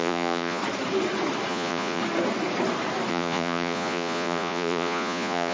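Steady rush of running water, with faint distant voices underneath.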